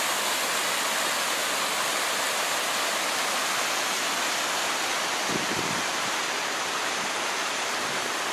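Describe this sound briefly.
Rain-fed cascade of water tumbling over rocks.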